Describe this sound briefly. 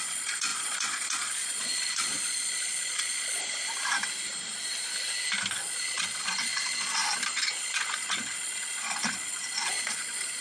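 Scattered sharp clicks and taps.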